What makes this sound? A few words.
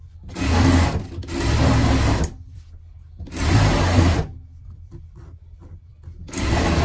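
sewing machine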